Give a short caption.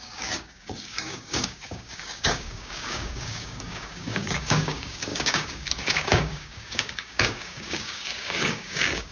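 Plastic masking film crinkling and rustling as it is peeled off a car's bodywork and bunched up by hand, in irregular crackly bursts.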